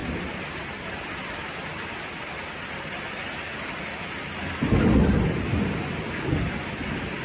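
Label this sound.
thunderstorm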